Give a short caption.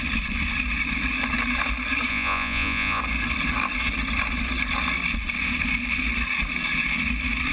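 Mountain bike riding fast down a wet dirt trail, heard from a camera mounted on the bike.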